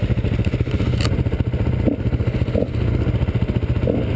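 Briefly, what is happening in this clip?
KTM 150 XC two-stroke single-cylinder dirt bike engine heard from the rider's helmet, revving up and down through the throttle as it climbs and winds along a trail, with several sharp knocks from the bike over rough ground.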